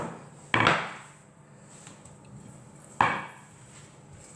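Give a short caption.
Wooden rolling pin rolling dough thin on a wooden board. There are four strokes, each a sudden knock that fades over a moment.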